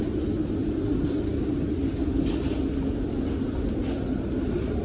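Airport background noise: a steady low rumble, with a few faint clicks.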